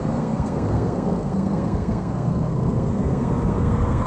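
Steady rumble of wind on the microphone and tyres rolling on concrete while a bicycle is ridden along a sidewalk, swelling a little near the end.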